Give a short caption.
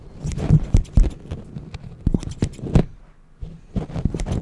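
Close-up mock-haircut sounds on a furry microphone windscreen: irregular snips and clicks with rubbing, in uneven bursts.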